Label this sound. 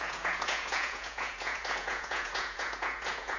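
audience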